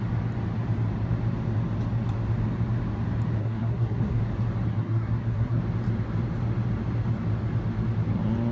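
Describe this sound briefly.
Steady low hum of a biological safety cabinet's blower fan drawing air through the cabinet, with a few light clicks from plastic tubes and a spatula being handled.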